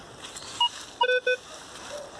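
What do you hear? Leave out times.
Minelab Vanquish 440 metal detector giving short beeps as its coil is swept over the ground, signalling a buried metal target.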